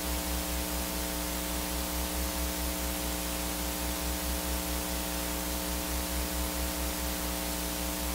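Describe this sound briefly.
Steady electrical mains hum, a low buzz with a row of higher overtones, under an even hiss from the church's sound system or recording chain.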